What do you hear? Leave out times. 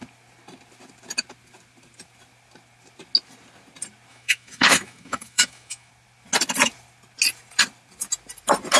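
Sharp metallic clicks and knocks of hand tools and loose parts against an early-1900s James Swan beam drill's cast-iron frame and gear rack as it is taken apart by hand.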